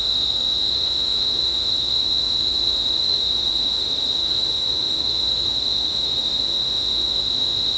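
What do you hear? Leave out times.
Crickets trilling, one steady, unbroken high-pitched tone that never pauses, over a faint hiss of field ambience.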